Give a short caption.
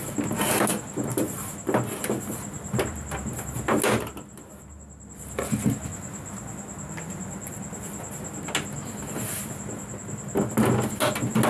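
Scattered clicks and knocks of a screwdriver and the plastic back cover of a CRT television being handled as the cover's screws are put back in.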